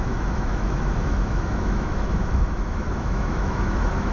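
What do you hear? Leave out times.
Steady road noise from a car being driven: a continuous low rumble of tyres and engine, with no distinct events.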